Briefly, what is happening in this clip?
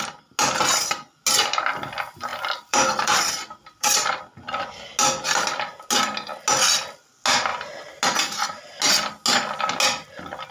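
Metal slotted spatula scraping and clattering against a stainless steel frying pan, stirring cashews, almonds and pistachios as they roast in a little oil.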